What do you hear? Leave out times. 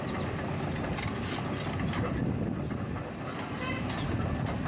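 Volvo EC240BL C excavator's six-cylinder turbo diesel engine running steadily.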